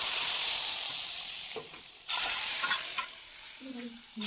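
Hot oil tempering of cumin seeds and dried red chillies sizzling loudly as it hits the dish. It comes in two sudden surges about two seconds apart, each fading away, with a sharp knock near the end.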